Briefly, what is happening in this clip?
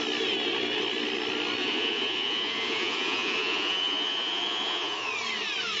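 Cordless drill spinning a 1911 grip screw in its chuck while a flat file is held against the underside of the screw head, filing it down.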